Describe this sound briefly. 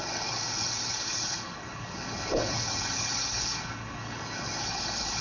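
Metal lathe machining a screw conveyor shaft.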